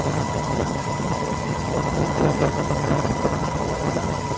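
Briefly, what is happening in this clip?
Coast Guard helicopter in flight heard from inside the cabin: a steady, loud rotor and engine noise with a constant high whine running through it.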